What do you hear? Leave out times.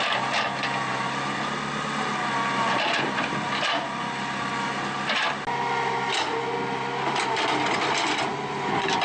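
Hitachi EX120 hydraulic excavator working: its diesel engine runs steadily under a whine that rises and falls.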